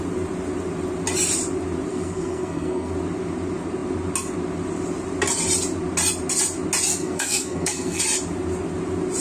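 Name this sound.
spatula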